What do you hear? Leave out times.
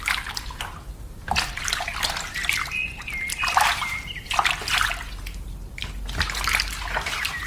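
Water poured in repeated splashing bursts, running down and splattering into a muddy puddle on the soil.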